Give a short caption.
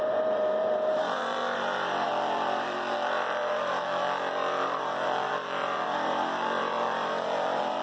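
American Clarke split-drum floor sander running, loud throughout.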